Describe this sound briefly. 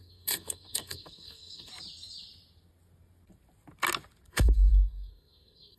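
A .22 rifle's bolt action being handled, giving a run of sharp metallic clicks with some rustling against a cloth sandbag.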